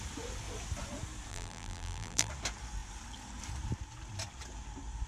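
Several short sharp knocks and clicks of a hand tool striking a curbside storm drain inlet while debris is cleared from it, over a steady low rumble.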